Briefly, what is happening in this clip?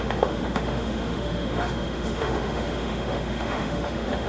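Thick tomato sauce simmering in a metal wok while a wooden spatula stirs it: a steady hiss with scattered light scrapes and clicks.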